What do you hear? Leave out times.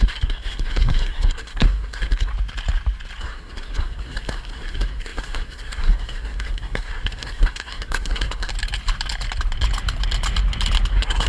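A ridden horse's hooves beating on a wet, muddy track, with wind buffeting the rider's camera microphone into a steady low rumble.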